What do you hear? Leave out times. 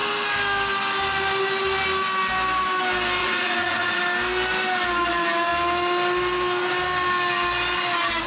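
Handheld plunge router running at full speed while cutting a 3/8-inch groove in a sheathing panel.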